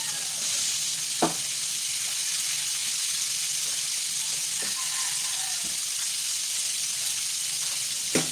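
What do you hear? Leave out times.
Breaded chicken pieces deep-frying in hot oil in a pan, a steady sizzle.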